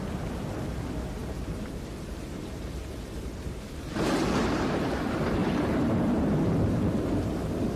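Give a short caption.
Tornado storm noise.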